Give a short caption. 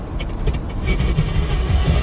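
Steady low rumble of tyres and road inside the cabin of an electric car on the move.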